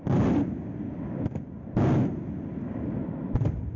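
Aerial firework shells (Maltese festa murtali) bursting overhead: two big booms a little under two seconds apart, with two smaller sharp cracks between and after them, and a rolling echo that carries on between the blasts.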